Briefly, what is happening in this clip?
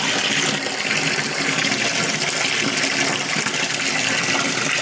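Spring water pouring from a spout into a stone basin: a steady splashing stream.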